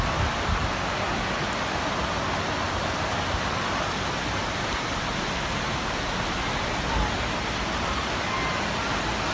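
Seaside ambience: a steady wash of surf with the faint murmur of a crowded beach. A few low thumps hit the microphone near the start and once about six and a half seconds in.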